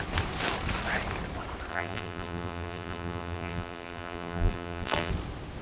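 A compound bow being shot: one sharp snap of the released string about four and a half seconds in.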